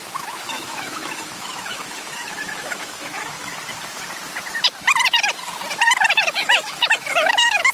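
A busy chorus of chattering animal calls, faint at first and then loud and dense from about five seconds in.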